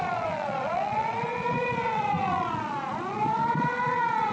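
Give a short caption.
Siren wailing.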